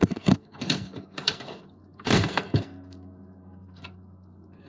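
Kitchen clatter: several sharp knocks and clicks of things being handled on a hard surface, the loudest a little over two seconds in.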